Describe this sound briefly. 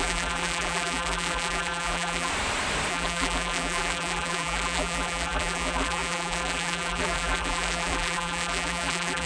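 Heavy rain falling in a downpour, a steady, even hiss.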